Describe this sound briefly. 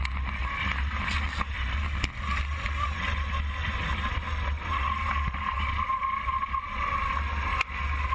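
Drive and tracks of a homemade radio-controlled tracked vehicle running, heard from a camera on its hull: a steady low rumble with a whine on top.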